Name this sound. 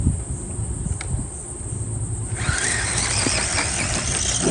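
RC car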